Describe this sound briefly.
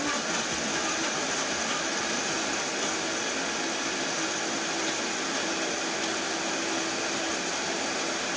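Countertop blender running steadily at high speed, blending a thick oat, banana and date pancake batter.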